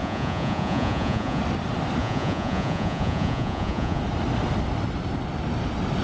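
Loud, steady rush of a raging waterfall in high flow, whitewater pouring over a rock ledge and boulders with a deep rumble underneath.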